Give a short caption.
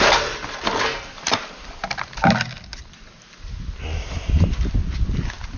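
Wind rumbling on the microphone, with scattered knocks and clanks from work on a utility trailer's tongue and hitch as it is unhitched and propped on a wooden post.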